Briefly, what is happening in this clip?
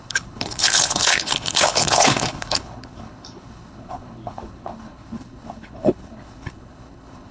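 Stack of baseball trading cards being flipped and slid through the hands: a soft thump.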